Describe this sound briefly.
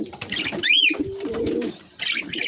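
Caged budgerigars calling: many short sharp chirps over a lower, longer warbling chatter that comes and goes.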